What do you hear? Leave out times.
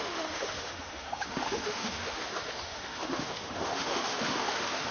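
Wind buffeting the microphone over shallow sea water washing and splashing at the surface, a steady rushing noise that rises and falls.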